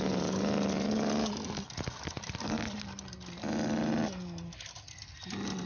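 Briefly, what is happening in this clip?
A person imitating a truck engine with their voice.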